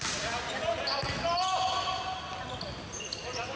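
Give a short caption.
An indoor volleyball rally in an echoing sports hall: players shout and call to each other, and the ball is struck with sharp smacks several times.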